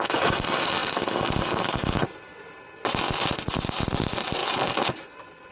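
Stick (arc) welding on steel: two tack welds of about two seconds each, with a pause of about a second between them, as the electrode arc joins square steel bars to the frame.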